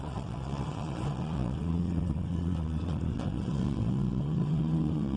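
Minivan driving, heard from inside the cab: engine and road noise growing steadily louder, with the engine note climbing slightly as it picks up speed.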